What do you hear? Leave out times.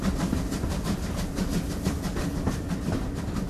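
GWR Collett Goods 0-6-0 steam locomotive running along the line, heard from its side.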